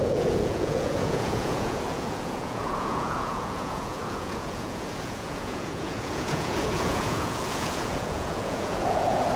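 Ocean surf washing in waves, with a wind-like rush, swelling louder near the start and again a little after nine seconds.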